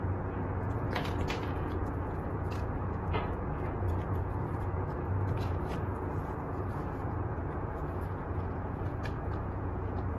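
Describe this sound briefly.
A chewy tangzhong soboro bun being torn apart by hand: scattered small crackles and clicks from the crumbly streusel topping breaking, with soft squishy tearing of the bread, over a steady low hum.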